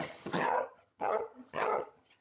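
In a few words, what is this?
dog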